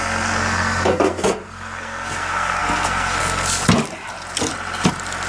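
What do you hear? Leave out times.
A small engine running steadily, with a handful of sharp knocks from a tool striking the logs and metal of the sawmill.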